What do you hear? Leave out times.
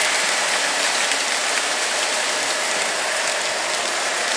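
O-gauge model diesel locomotive running on three-rail track, a steady busy rattle of wheels clicking over the track with the motor's hum.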